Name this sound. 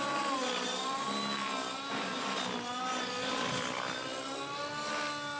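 RC helicopter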